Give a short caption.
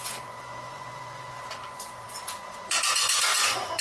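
Welding work on a steel flat bar.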